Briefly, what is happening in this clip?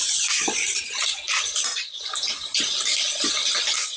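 Beef goulash cubes searing in a hot, dry stainless-steel pot without fat: a steady hiss of sizzling, with scattered clicks of metal tongs against the pot.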